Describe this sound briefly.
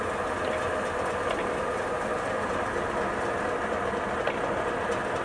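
Enco 14" x 40" engine lathe running, its geared headstock giving a steady mechanical whir, with a few faint clicks along the way.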